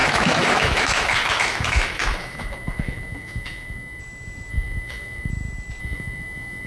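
Audience applause tapering off and stopping about one and a half seconds in. A quiet hall follows, with a faint steady high tone and a few soft knocks.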